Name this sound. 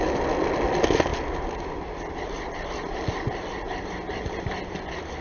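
waveboard wheels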